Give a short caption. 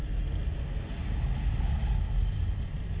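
Steady low rumble of a vehicle on the move.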